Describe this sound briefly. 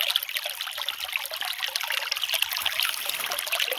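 Shallow brook trickling over stones, a steady splashing rush of water.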